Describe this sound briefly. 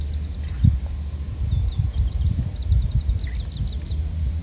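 A small bird chirping in quick runs of short high notes, several times, over a low uneven rumble.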